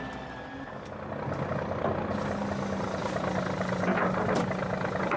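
A fishing boat's net hauler winding in a net, with the boat's machinery running under it: a steady mechanical hum that drops in pitch about a second in, and a few knocks near the end.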